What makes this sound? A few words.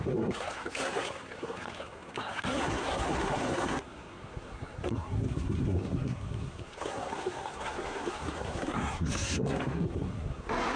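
flowing water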